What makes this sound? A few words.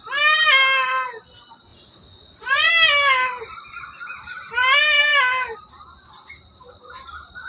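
cat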